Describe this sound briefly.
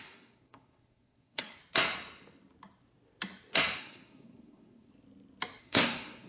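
Hammer striking a steel punch to drive the rocker-arm pivot pin through a Ford flathead fuel pump housing.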